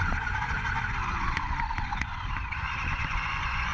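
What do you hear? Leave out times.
Redcat 1/10-scale RC monster truck running fast, heard from a camera mounted on it: a high motor whine that rises and falls several times with the throttle, over a steady low rumble.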